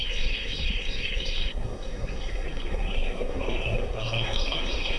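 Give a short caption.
Songbirds singing in a dawn chorus, many overlapping chirps and trills.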